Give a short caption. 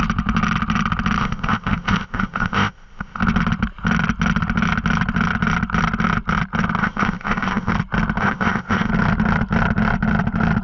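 Underwater noise heard through the water.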